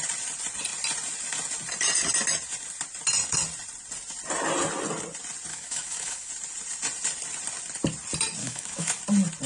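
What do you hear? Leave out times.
Hot oil and cooking juices sizzling steadily in a nonstick frying pan on a gas burner, right after the monkfish has been taken out.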